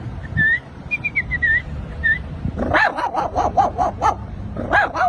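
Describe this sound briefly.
A man's voice imitating a dog.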